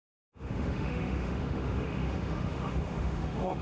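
Silence for nearly a second, then a steady low rumble of motorsport starting-grid background noise sets in, with faint voices near the end.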